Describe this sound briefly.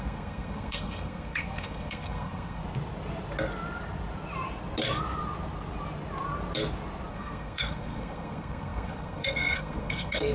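Metal knife and fork clinking and scraping against a ceramic plate while rolling up and cutting a pancake: a dozen or so sharp, irregular clinks.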